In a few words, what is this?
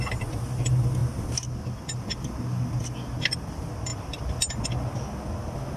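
background hum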